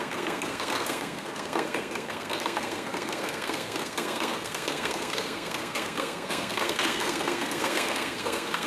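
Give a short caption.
Hard rain pattering on a skylight window: a dense, steady spatter of drops striking the pane.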